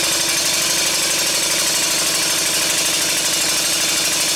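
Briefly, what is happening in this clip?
Stuart 5A vertical model steam engine running fast on compressed air, with a rapid, even exhaust and mechanical beat.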